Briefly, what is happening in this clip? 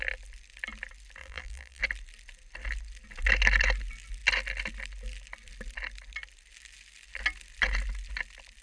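Blizzard wind gusting against a GoPro housing.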